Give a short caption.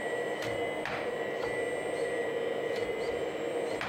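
Hydraulic pump of a Kabolite K970-200 1:14 RC front-shovel excavator running with a steady hum and a thin high whine while the shovel bucket is worked.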